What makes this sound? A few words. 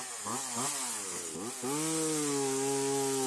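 chainsaw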